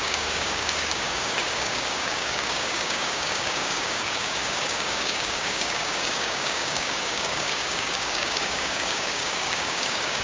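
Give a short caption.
Medium rainfall falling steadily: an even wash of rain with many small, sharp drop ticks scattered through it.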